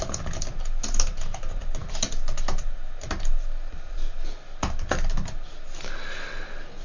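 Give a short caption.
Typing on a computer keyboard.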